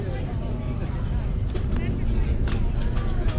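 Scattered voices of players and spectators at a youth baseball game, heard at a distance over a steady low rumble, with a few faint clicks.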